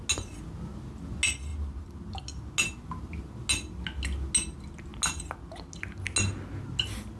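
Metal spoon clinking against a ceramic bowl of soup, with sharp ringing clinks coming about once a second.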